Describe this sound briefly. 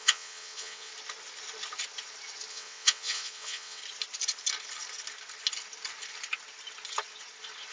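Pre-cut paper pieces being handled, creased and pressed together while assembling a 3D paper model: faint, irregular crinkles, rustles and small taps.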